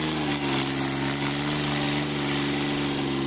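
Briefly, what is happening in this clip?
Diesel farm tractor engines hauling sugarcane-loaded trailers.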